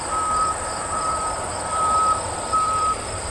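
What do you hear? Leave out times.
Insects trilling steadily over a low rumble.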